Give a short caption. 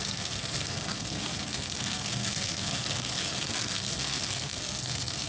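Glass noodles and scrambled egg sizzling steadily in a hot oiled pan.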